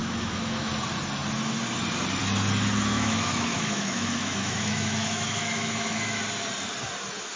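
A small Maruti Suzuki van's engine running as it drives past close by, over a wet road. It grows louder to about halfway, then slowly fades.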